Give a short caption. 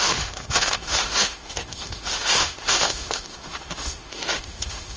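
Gravel crunching and scraping in quick, irregular strokes.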